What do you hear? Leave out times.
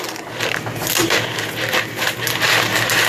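A cardboard macaroni and cheese box being torn open and handled: crinkling and rustling with a few sharp snaps of the cardboard.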